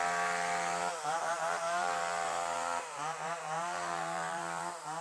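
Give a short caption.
A power tool running at a steady high pitch, dipping repeatedly as it bites into wood under load.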